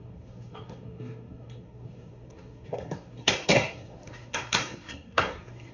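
Aluminium foil crinkling and rustling as food is picked out of a foil-lined tray by hand, with several sharp crackles in the second half. Faint chewing clicks come before.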